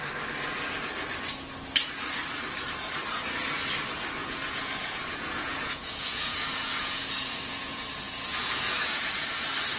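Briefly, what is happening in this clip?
Kitchen knife blade being ground on a motor-driven rotating whetstone wheel: long scraping hiss in three passes.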